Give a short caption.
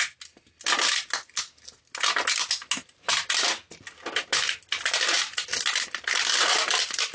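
Thin aluminum can being crushed and ground flat under a leather-soled cowboy boot heel on a concrete floor. The sound is crunching and scraping metal, coming in repeated bursts with short silent gaps.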